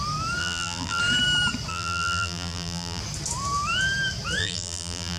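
Baby macaque crying with a series of about six high, clear calls, each sliding up and then holding its pitch, the cries of a frightened infant. A steady high drone runs underneath.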